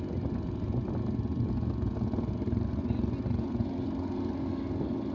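Small single-cylinder engine of a portable track machine running steadily at constant speed, with no change in pitch.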